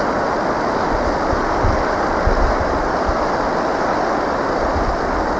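Wind blowing across the microphone: a steady rushing with a few low buffets, about one and a half seconds in and again at the end.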